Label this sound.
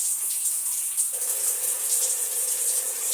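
shower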